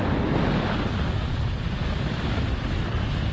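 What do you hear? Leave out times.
Wind buffeting a GoPro's microphone while skiing fast down a groomed piste, a steady loud rush. The skis hiss and scrape over the packed snow.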